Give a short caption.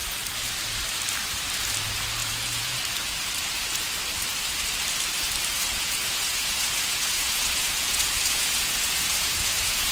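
Steady rain falling on a wet asphalt road and roadside vegetation: an even, unbroken hiss.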